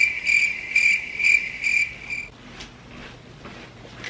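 A loud, high-pitched pulsing chirp, about three pulses a second, that starts suddenly and stops abruptly after about two and a half seconds.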